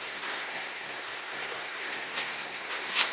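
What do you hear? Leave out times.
Steady sizzling hiss of a thin pancake frying in a hot buttered pan. A few light clicks and rustles come from a foil-wrapped stick of butter being rubbed over the stacked pancakes.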